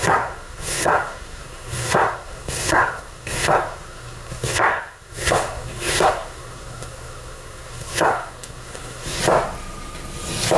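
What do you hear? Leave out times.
Knife chopping bell peppers on a wooden cutting board.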